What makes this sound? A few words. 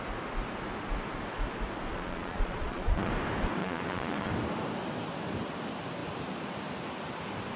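spillway water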